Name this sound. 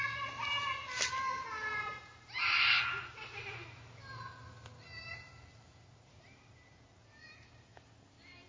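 animal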